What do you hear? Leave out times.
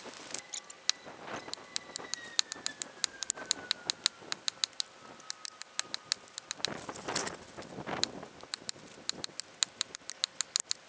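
Axe chopping into a standing tree trunk: a handful of dull strikes spread out with long gaps between them.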